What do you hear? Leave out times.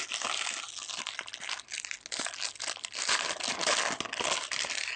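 Foil trading-card packs crinkling and tearing as they are handled and opened, in irregular crackly bursts with a few short pauses.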